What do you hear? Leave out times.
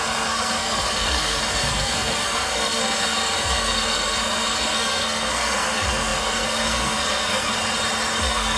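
A REX electric pipe threading machine running steadily, its motor turning a black steel pipe while the die head cuts threads into it.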